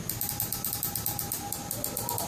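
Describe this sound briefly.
Onikuma CW905 wireless gaming mouse being clicked and scrolled by hand.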